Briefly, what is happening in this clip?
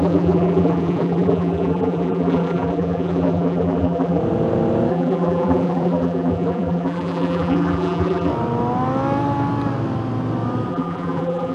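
Motorcycle engine running at fairly steady revs while riding, its pitch drifting gently up and down.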